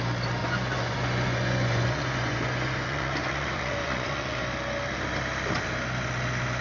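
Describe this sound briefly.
Kobelco SK03 crawler excavator's diesel engine running steadily while the machine digs.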